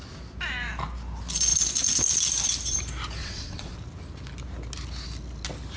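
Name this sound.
cat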